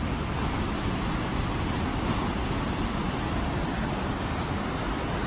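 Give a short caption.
Heavy ocean surf: a steady rush of breaking waves that slowly swells and eases.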